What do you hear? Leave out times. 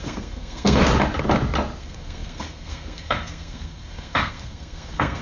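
Hand tools clicking and knocking against parts in a car's engine bay.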